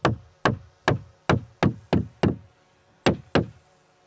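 A wooden oarlock being hammered down into its slot in the gunwale of a wooden boat: about nine sharp knocks, seven at an even pace of roughly three a second, a pause, then two more near the end.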